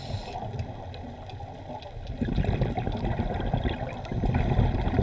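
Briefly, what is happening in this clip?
Scuba diver breathing through a regulator underwater: a short hissing inhale.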